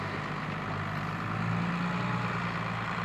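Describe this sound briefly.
New Holland M135 tractor's diesel engine running steadily under heavy load while pulling a mounted plough through wet, muddy ground.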